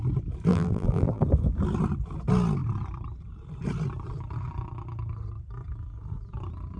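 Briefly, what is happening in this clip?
Male lion growling at people approaching on foot, an aggressive warning display.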